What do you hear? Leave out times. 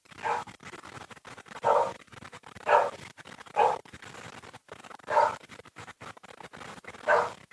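A dog barking in short single barks, about eight at uneven intervals, fainter than the talk around it.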